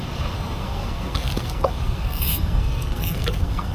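A small hooked fish splashing at the water's surface as it is reeled in on ultralight tackle, with a short splash about two and a half seconds in. Wind rumbles on the microphone underneath.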